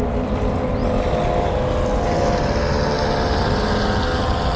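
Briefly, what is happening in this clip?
Heng Long Atlantic Yacht RC boat's electric motor whining as it is driven, the pitch of the whine stepping up and down with the throttle, over a steady low rumble.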